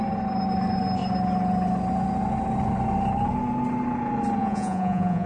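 Solaris Urbino 12 CNG bus heard from inside the cabin: the Iveco Cursor 8 gas engine and Voith automatic driveline are running at low speed. A steady whine sits over the engine rumble and wavers only slightly in pitch.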